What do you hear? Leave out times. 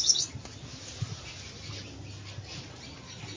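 A bird chirping.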